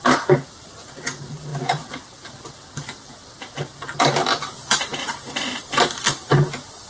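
Irregular plastic clicks, taps and rattles of hands handling an opened laptop's case and the DC power jack wiring harness, with a sharp click under half a second in and clusters of clicks in the second half.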